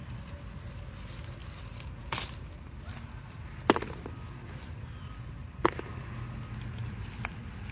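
Banana pepper stems snapping as the peppers are picked off the plants by hand: four short, sharp snaps a second or two apart, the loudest about three and a half seconds in.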